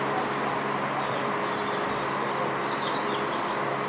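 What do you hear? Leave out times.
Steady low engine hum over a wash of traffic-like noise, unchanging, with no distinct chuffing or knocks.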